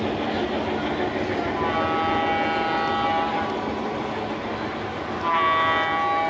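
O scale model trains running on the layout track with a steady rolling rumble, while a model locomotive's sound system sounds its horn twice: a long blast about one and a half seconds in and a second, louder blast near the end.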